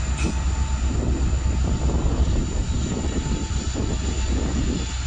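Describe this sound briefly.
LHB coaches of an express train rolling past with a steady rumble of wheels on the rails.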